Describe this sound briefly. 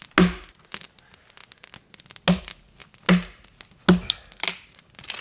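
Camp fire-making and breakfast preparation.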